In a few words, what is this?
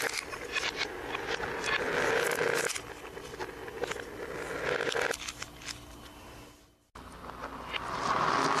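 beads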